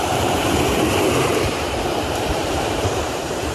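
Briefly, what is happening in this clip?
Gentle surf washing onto a sandy shore.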